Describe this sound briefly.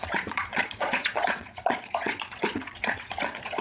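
Pit bull lapping liquid from a glass bowl: rapid, continuous wet laps of the tongue, recorded close up.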